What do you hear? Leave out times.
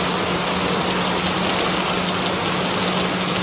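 Steady rain falling, with a continuous low tone running underneath it: a frequency track made to be heard on headphones rather than in mono.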